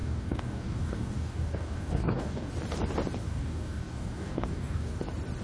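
Low, steady room rumble with soft, irregular footsteps of a man walking across a hard studio floor.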